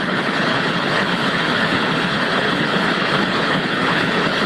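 Old television hissing with static from an untuned channel, a steady even rush of white noise that cuts off abruptly at the very end.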